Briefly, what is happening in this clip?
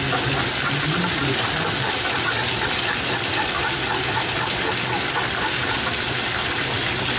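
Steady hiss and bubbling of cooking on a hob: chicken deep-frying in oil and potatoes boiling in a steamer pan, with a wire whisk stirring cheese sauce in a saucepan.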